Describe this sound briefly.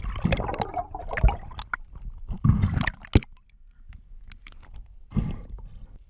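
Seawater splashing, sloshing and gurgling around a diver's camera as it moves between the surface and underwater, with many sharp knocks and splashes.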